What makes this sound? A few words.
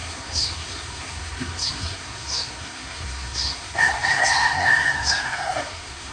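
rooster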